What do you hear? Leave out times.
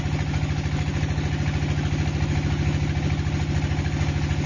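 Large band sawmill running steadily with its blade cutting a long slab from a teak log, a continuous machine drone.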